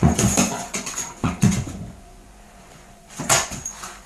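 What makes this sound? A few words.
dog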